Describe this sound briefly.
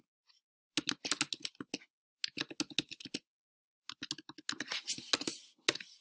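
Typing on a computer keyboard.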